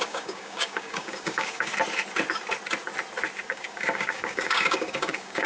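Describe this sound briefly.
A hand digging the wet, stringy pulp and seeds out of a hollowed pumpkin.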